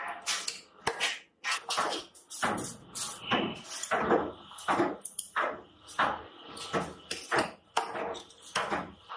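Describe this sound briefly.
Wooden mallet knocking thin ribbed tinplate strips around an iron former to bend them into paint-brush ferrules, with metallic clinks as the formed pieces are tossed onto a pile.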